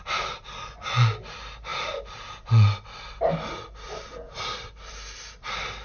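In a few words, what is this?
breathing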